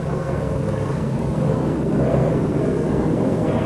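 A steady, even rumbling noise with a low hum beneath it, without sudden bangs or changes.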